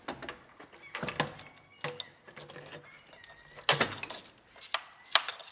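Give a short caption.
Hand tools clicking and clinking against metal engine parts, in irregular sharp knocks and taps, as parts are fitted and bolted onto the top of the engine.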